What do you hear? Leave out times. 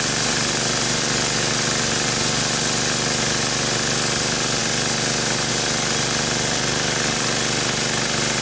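Small petrol engine of a portable water pump running steadily while pumping water.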